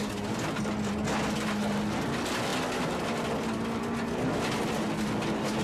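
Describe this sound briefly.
Nissan Almera GTi's SR20DE 2.0-litre four-cylinder engine driven hard at high revs.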